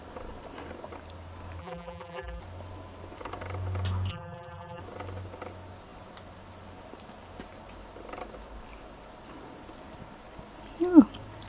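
A husky quietly sniffing and nibbling at a cupcake held to its nose, with faint small mouth clicks and a soft low rumble that swells about three and a half seconds in.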